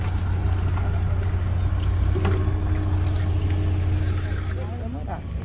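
An engine idling steadily with a low hum that fades away near the end, with faint voices in the background.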